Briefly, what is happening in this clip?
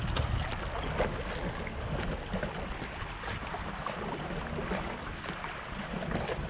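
Canoe paddled across a river: water washing against the hull and the wooden paddle dipping and splashing, with wind buffeting the microphone.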